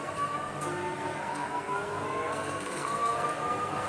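Chennai Metro train's electric traction motors whining inside the carriage as the train accelerates away from a station, several tones rising slowly and steadily in pitch together over the running noise.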